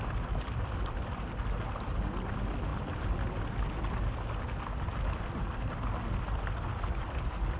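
Steady outdoor noise, a rushing hiss with a low rumble, and a few faint ticks.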